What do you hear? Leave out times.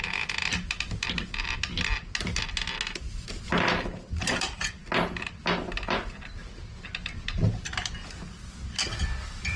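Manual caulking gun squeezed repeatedly to push silicone sealant out around a cable entry, its trigger and plunger rod clicking and clacking at irregular intervals, with a few louder knocks.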